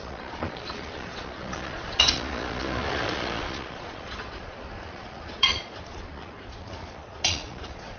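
Metal spoon clinking against a bowl while eating: three sharp clinks a few seconds apart.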